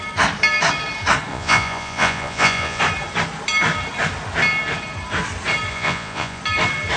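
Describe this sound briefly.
Narrow-gauge steam train rolling.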